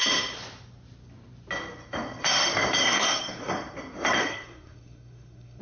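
Metal support poles knocking and clinking together as they are handled, in a few clusters of strikes with a brief ringing after each; the loudest knock comes about two and a half seconds in.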